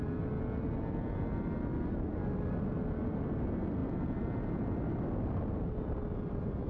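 Honda CBR600RR's inline-four engine running at freeway speed under loud wind and road rush on the rider's microphone. Its pitch rises slightly near the start, then eases gently down as the bike cruises.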